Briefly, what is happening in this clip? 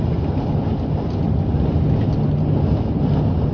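Steady drone of a Scania truck's diesel engine and tyre noise, heard inside the cab while cruising on the highway.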